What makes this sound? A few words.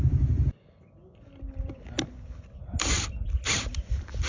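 cordless drill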